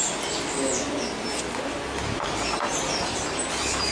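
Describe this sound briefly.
Small birds chirping busily in the background, with a few sharp clicks and knocks from a circuit board being handled on a workbench.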